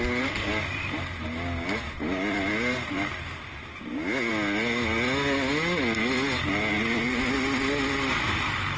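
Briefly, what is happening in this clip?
Dirt bike engine heard close up from the camera bike, revving up and down through the gears as it rides.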